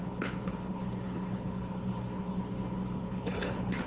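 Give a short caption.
A few light taps and clicks, several in quick pairs, as chocolate biscuits are set by hand onto the cream layer in a glass dish, over a steady low hum.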